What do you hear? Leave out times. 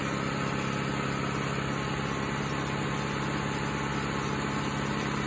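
John Deere 2755 tractor's four-cylinder diesel engine running steadily, heard from the operator's seat just behind the exhaust stack.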